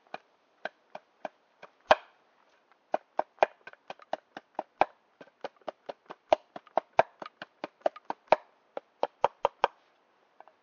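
Knife chopping garlic on a plate: a quick, uneven run of sharp taps, about three or four a second, that stops about nine seconds in.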